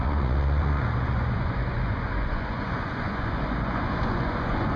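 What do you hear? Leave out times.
Red electric commuter train approaching along the platform track: a steady rumbling rush of wheels and rails.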